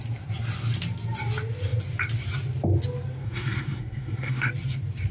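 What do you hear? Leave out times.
Wooden rolling pin rolling out a stuffed paratha on a silicone mat: faint rubbing with scattered light taps and clicks as the pin is moved and lifted.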